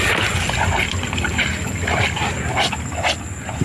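Short splashes in shallow water: one sharp, loud splash about a third of a second in, then a few lighter ones spaced about half a second to a second apart.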